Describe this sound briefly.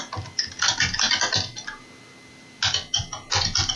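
Computer keyboard typing: quick runs of keystrokes.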